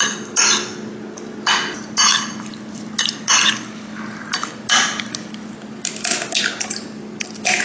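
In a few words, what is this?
spoon and bowl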